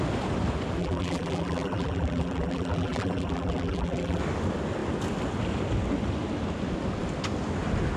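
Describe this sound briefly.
Fast river water rushing past an inflatable raft, mixed with wind noise on the action camera's microphone.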